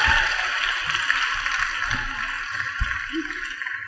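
Audience applause in a theatre, dying away gradually and ending just before the next speaker begins.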